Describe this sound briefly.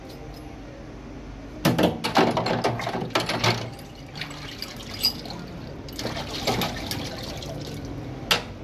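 Rinse water splashing and sloshing in a plastic tray as the steel parts of a 1911 pistol are washed by hand, in irregular bursts with a few sharp knocks.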